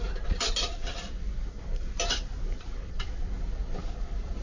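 Strong wind rumbling on the microphone, with a few sharp clicks and clinks about a half, two and a half and three and a half seconds in.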